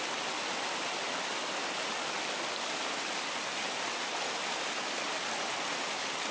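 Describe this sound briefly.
Creek water rushing steadily over rocks in a small rapid, an even roar of white water.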